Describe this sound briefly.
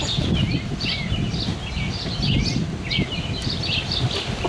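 Backyard hens clucking as they peck at tossed bread, with constant high chirping of small birds behind them.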